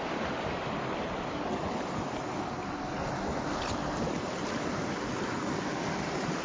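Close, steady rush of water in a shallow rocky stream, with wind noise on the microphone. It cuts off suddenly near the end.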